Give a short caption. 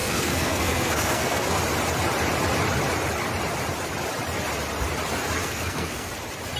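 Roar of a multi-storey concrete apartment building collapsing in an earthquake: a loud, dense rumble of falling floors and debris.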